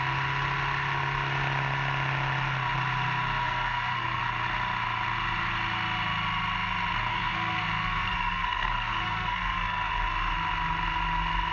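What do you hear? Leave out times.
Motorcycle riding at road speed: a steady engine note with wind and tyre noise, picked up by a camera mounted low beside the front wheel.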